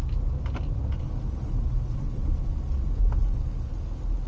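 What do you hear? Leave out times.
Low, steady rumble of a car moving at walking pace, heard from inside the car.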